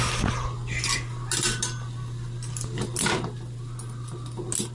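Metal tongs clinking against a stainless steel pot and the carburetor bodies boiling in it, with several sharp, scattered clinks as the parts are picked out of the hot water.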